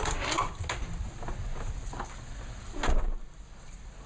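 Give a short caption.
A house door being opened, with handling and scraping noises.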